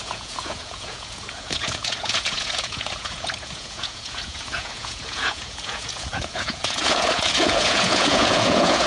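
Dogs' paws patter and thud over dry grass as they run. About seven seconds in, a louder, steady splashing of water takes over as they reach a muddy pool.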